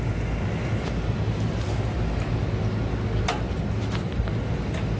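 Steady low hum of a walk-in freezer's rooftop condensing unit with only its condenser fan motor running and the compressor off; the fan is turning slower than it should. A few light clicks.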